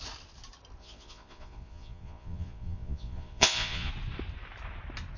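A single shot from a suppressed 6.5 Creedmoor bolt-action rifle about three and a half seconds in: one sharp crack with an echoing tail lasting about a second. Wind rumbles on the microphone throughout.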